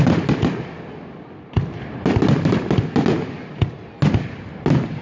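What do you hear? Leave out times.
Aerial fireworks shells bursting in rapid volleys: many sharp bangs in quick clusters, with brief lulls between them.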